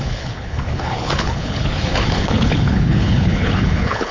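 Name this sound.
skateboard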